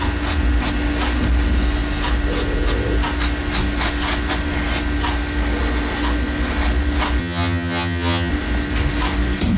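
Fine paintbrush flicking short strokes of paint onto a fabric bag: faint, scratchy brushing, repeated every second or so, over a low steady hum. A small knock near the end.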